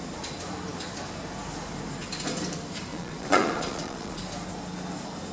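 Lift machinery heard from on top of the lift car: a steady low hum, with a sharp metallic clunk about three seconds in and a couple of lighter knocks near the end.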